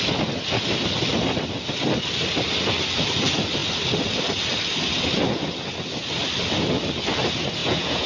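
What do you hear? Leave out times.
Wind buffeting the microphone over the rumble of road and engine noise from a moving motorcycle in traffic, a continuous rushing noise that swells and dips.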